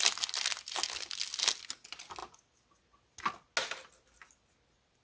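Small clear plastic bag crinkling and rustling as it is handled to get a replacement bulb out, for about the first two and a half seconds. Then two sharp clicks about half a second apart.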